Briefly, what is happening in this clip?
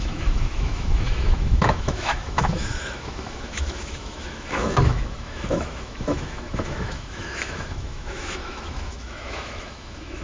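Handling noises as an orange kayak tie-down strap is pulled tight from a ladder: two sharp knocks.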